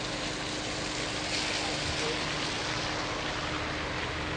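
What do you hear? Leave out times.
Road noise of a vehicle driving through town streets: a steady rushing noise under a low hum.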